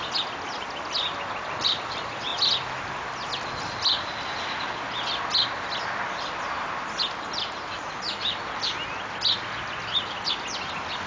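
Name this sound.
bird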